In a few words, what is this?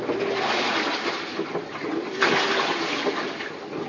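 washing machine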